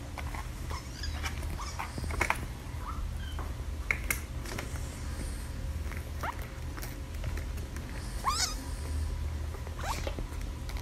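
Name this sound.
kitten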